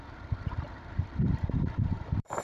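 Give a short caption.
Truck-mounted knuckle-boom crane at work lifting a shipping container: a low, uneven rumble with knocks.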